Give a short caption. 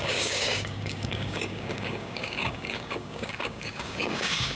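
Close-miked ASMR eating sounds: a person chewing mouthfuls of biryani rice eaten by hand, with many small wet mouth clicks and smacks and a few louder bites.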